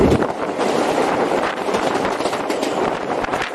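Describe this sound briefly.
New York City Subway A train running at speed, heard from a camera on the outside of the car: a loud, steady rush of wind on the microphone over the running of the wheels.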